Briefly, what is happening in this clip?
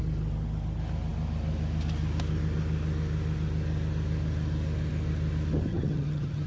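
Pressure washer engine running steadily at a constant speed, an even low drone.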